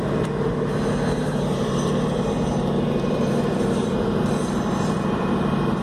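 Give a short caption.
Steady, loud machinery drone with a constant low hum, unbroken throughout.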